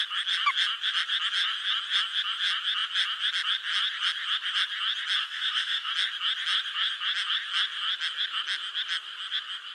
Ōmachi, Kishima District, Saga, Japan - Frogs
Frogs in the rice fields of Saga.
佐賀県, 日本, June 2018